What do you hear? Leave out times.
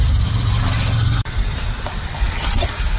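Outdoor summer ambience.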